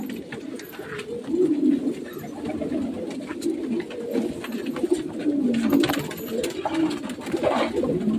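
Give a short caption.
Homer pigeons cooing over and over, several calls overlapping and wavering in pitch.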